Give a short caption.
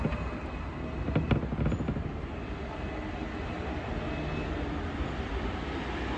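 Hong Kong seventh-generation tram running along street track, heard from on board: a steady rumble of steel wheels on the rails under the car, with faint high whining tones that come and go from its AC drive.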